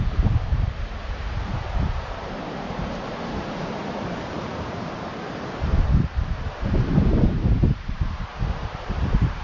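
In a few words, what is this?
wind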